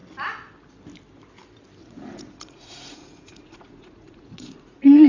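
A person chewing a mouthful of noodles close to the microphone, with faint clicks of a fork on a plate. Just after five seconds a short, loud voice sound falls in pitch.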